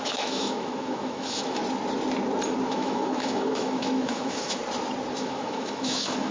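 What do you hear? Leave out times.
Sheet of A5 paper being folded and creased by hand into a paper airplane wing: scattered crinkles, rustles and sharp creasing clicks, over a faint steady hum.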